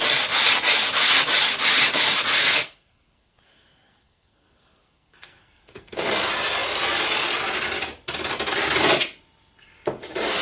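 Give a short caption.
A hand plane's stainless-steel sole being rubbed back and forth on an abrasive sanding belt clamped flat, wet with lubricant, to flatten and clean up the base. The quick, rasping strokes come in several runs with short silent breaks.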